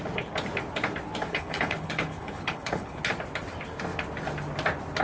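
Motorcycle fork cap on a 25mm cartridge fork kit being unscrewed by hand with an Öhlins cap tool: a run of light, irregular metal clicks, a few a second.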